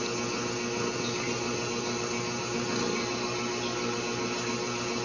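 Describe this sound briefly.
Steady electrical hum over a low hiss.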